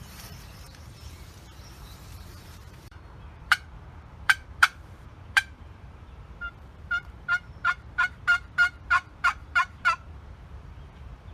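Turkey hen calls: four sharp single clucks, then a yelping run of about eleven notes at about three a second, growing louder after the first few.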